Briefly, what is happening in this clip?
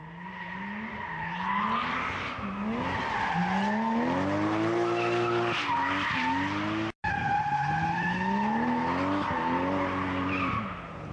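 A drift car sliding through a corner: the engine revs up and down again and again with the throttle, over a sustained tyre squeal as the rear tyres spin and smoke.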